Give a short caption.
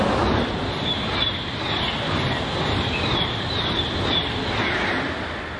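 Two fast electric passenger trains pass by one after the other, each a loud rushing of wheels on rail.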